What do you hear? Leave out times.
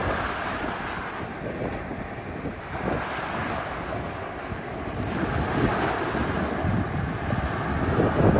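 Wind-driven waves breaking and washing onto the grassy shore of a reservoir, with gusty wind noise on the microphone.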